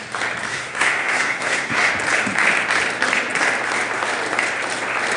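A small group of people clapping, steady applause of many quick overlapping claps.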